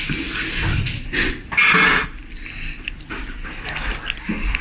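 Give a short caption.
Spoon and fork scraping and clicking on a plate as someone eats.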